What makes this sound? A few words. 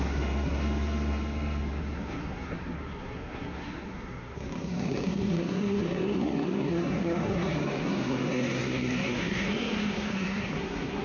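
truck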